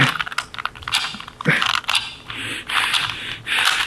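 Plastic Rubik's cube being twisted quickly: its layers click and rasp as they turn, in rapid, irregular runs, with one sharper click near the end.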